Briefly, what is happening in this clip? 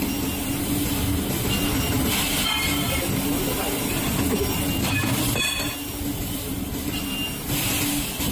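CNC laser tube-cutting machine cutting a metal tube.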